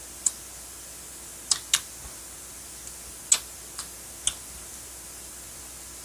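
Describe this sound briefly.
Close-miked eating sounds: scattered short, sharp clicks and smacks from mouths biting into and chewing grilled hotdogs and skewered street food.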